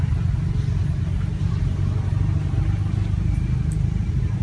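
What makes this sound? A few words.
rumble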